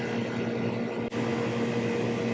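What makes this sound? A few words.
machine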